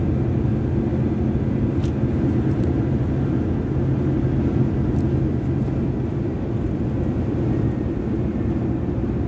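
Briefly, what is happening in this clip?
Steady low drone of tyres and engine heard inside a pickup truck's cab while cruising on the highway.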